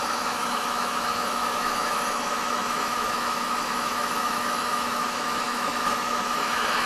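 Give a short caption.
Parkside electric heat gun blowing steadily on its minimum setting, an even rush of air with a faint steady whine from its fan, as it shrinks a heat-shrink sleeve onto an 18650 lithium-ion cell.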